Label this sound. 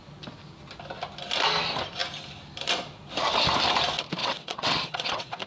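pull starter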